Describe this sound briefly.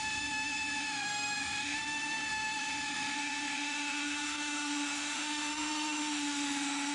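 iFlight Protek35 ducted cinewhoop FPV drone's four motors and propellers buzzing steadily in flight.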